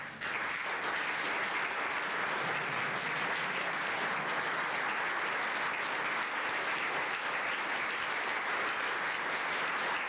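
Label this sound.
applause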